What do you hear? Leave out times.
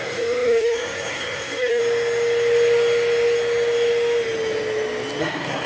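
Hoover Total Home Pet upright vacuum switched on and running with a steady whine while vacuuming cat litter from carpet.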